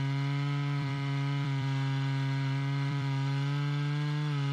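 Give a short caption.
Two-stroke chainsaw running at full throttle as it cuts into a standing tree trunk.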